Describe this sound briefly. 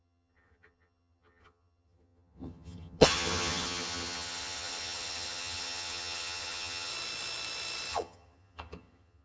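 Pneumatic air ratchet spinning out 15 mm engine bracket bolts.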